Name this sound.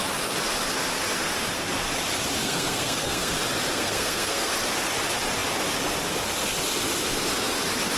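ocean waves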